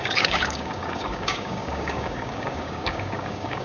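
Thin noodle sauce poured from a blender jar into a hot pan, splashing loudest about half a second in, then sizzling and bubbling as it starts to heat. There are a couple of light clicks along the way.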